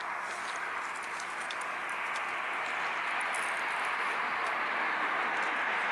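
A vehicle's steady running noise, growing gradually louder as it approaches, with a few faint ticks.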